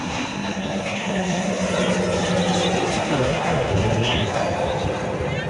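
Grob G 120TP trainer's turboprop engine and propeller droning as the aircraft flies past, a steady hum that swells to its loudest about three and a half seconds in.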